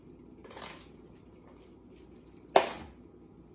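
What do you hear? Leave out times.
Gloved hands tossing shredded green papaya and carrot in a disposable aluminium foil tray: four short, sharp crackles of food and foil.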